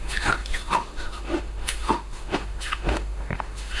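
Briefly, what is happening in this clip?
A person crunching and chewing mouthfuls of shaved ice close to a clip-on mic, a dense irregular run of crunches with no pause.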